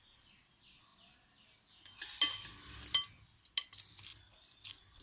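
Hands kneading oiled chakli dough in a glass bowl. From about one and a half seconds in, sharp clicks and clinks sound as the bangles and ring knock against the glass.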